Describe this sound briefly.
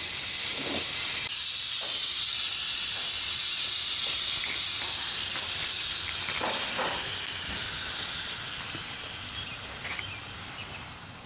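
Compressed air hissing out of a pressurized plastic geothermal loop pipe as the leak-test pressure is let off.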